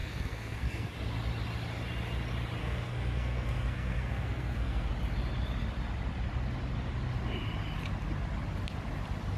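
Road traffic, with a vehicle engine running steadily close by until about seven and a half seconds in, when its hum eases off.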